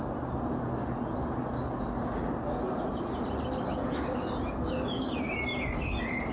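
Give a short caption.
Outdoor street ambience with small birds chirping and twittering on and off over a low steady background hum.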